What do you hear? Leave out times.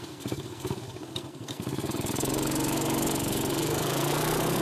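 Yamaha LC135 single-cylinder four-stroke moped engine, fitted with a cutting-standard aftermarket exhaust.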